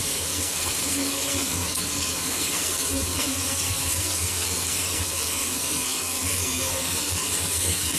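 Sliced onions frying gently in oil on a low flame: a steady, faint sizzle and hiss, with one light click about one and a half seconds in.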